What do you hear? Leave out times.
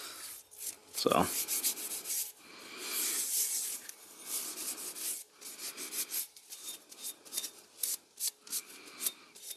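An oily cloth rag rubbed over a steel Plumb National axe head in a run of irregular wiping strokes, working oil into the metal.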